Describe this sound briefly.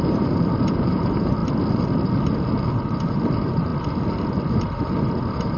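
Steady wind buffeting and road rumble on the microphone of a handlebar-mounted GoPro Hero 2 as a bicycle rides along a paved road. The noise is a loud, low rushing that flutters without letup.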